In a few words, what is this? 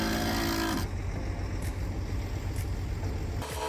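skid steer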